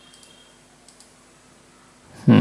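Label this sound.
computer mouse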